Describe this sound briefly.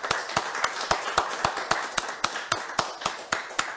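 Hand clapping from a small group.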